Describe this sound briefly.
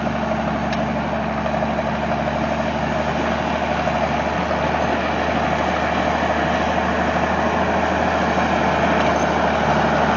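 Old Caterpillar No. 12 motor grader's diesel engine running steadily as the grader works along a dirt road with its blade down, growing louder as it comes closer.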